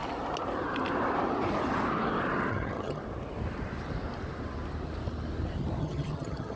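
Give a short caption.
Ride noise from a road bike under way: a constant crackle of small clicks and rattles over a rushing haze, from tyres on a rough surface and the frame.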